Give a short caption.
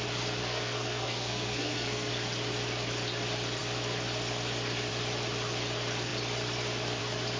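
Steady hiss of air bubbling through aquarium water from an air-driven sponge filter, with a constant low hum underneath.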